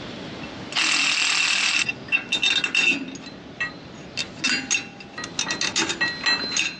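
A cordless impact driver runs for about a second on the cleaning fan pulley of a John Deere 9770 combine. It is followed by irregular metallic clicks and clinks as bolts and hardware are fitted at the pulley hub.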